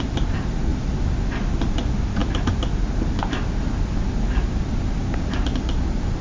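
Scattered light clicks of a computer mouse and keyboard, irregular and sometimes in quick pairs, over a steady low hum.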